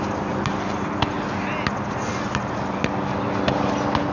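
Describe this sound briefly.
A soccer ball being juggled.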